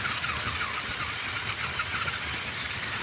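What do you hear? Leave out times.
Electric motor and gear drive of a radio-controlled crawler whining as it drives over gravel, the pitch rising and falling with throttle, with a rough rumble from the tyres on stones.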